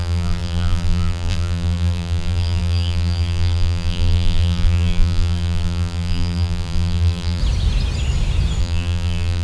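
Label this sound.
bird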